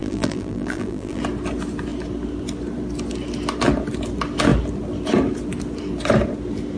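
Fluffy slime being squeezed and poked in a plastic jar, giving faint sticky clicks and crackles, with a few sharper pops in the second half, over a faint steady hum.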